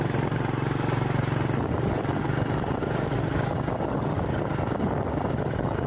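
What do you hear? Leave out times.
Motorcycle engine running steadily, heard from on board while riding a rough, rutted dirt track.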